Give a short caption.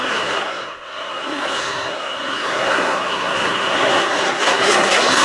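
Dried peas rolling inside a cardboard pizza box tilted from side to side, a homemade ocean drum: a continuous rushing rattle.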